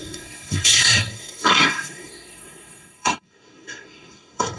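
Kitchenware clattering as a stainless steel pot and plates are set down on a countertop. Two loud clanks about one and nearly two seconds in, the second ringing briefly, then a single sharp click a little after three seconds.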